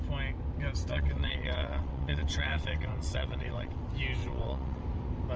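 Steady road and engine rumble inside the cab of a moving Ram Rebel pickup, under a man's talking.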